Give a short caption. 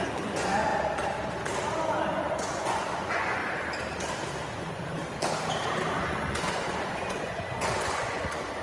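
Badminton play in a large, echoing hall: rackets striking the shuttlecock in repeated sharp hits, with short high squeaks of shoes on the court floor.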